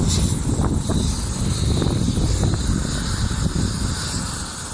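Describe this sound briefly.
Rescue helicopter's engine and rotor running steadily, a loud rumble with a high whine above it.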